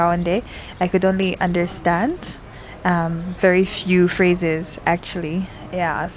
Arcades, Cnr Great East Road, Lusaka, Zambia - Grace Kubikisha tells her story as a Zambian woman
I met with Grace Kubikisha to interview her about participating in and contributing to the WikiWomenZambia project. here’s the very beginning of our conversation in which Grace pictures for us very eloquently aspects of life for women in urban Zambia... Grace herself is now partnering with her mum in business after studying and working abroad for quite a number of years…
the entire interview with Grace Kubikisha can be found here: